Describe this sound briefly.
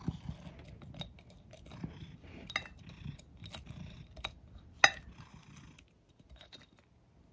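Light clicks and scrapes of a cat's paw and claws against a small glass jar and the dried sardines inside it as the cat fishes for one. The clicks are scattered and faint.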